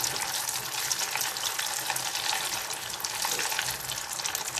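Hot oil sizzling steadily around a flour-coated, meat-stuffed potato ball deep-frying in a saucepan, with a dense patter of fine crackles.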